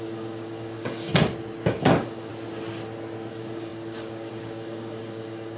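Pallet-wood boards handled on a wooden workbench: a few sharp wooden knocks in quick succession between about one and two seconds in, over a steady hum.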